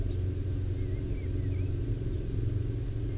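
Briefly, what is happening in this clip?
Steady low hum inside a barn owl nest box.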